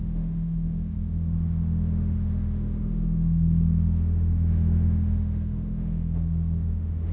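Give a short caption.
A low, dark drone of horror film score: several sustained low notes that overlap and shift slowly.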